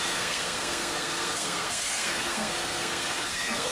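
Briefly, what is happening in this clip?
Deep-drawing press cycling through a combined punching and drawing stroke.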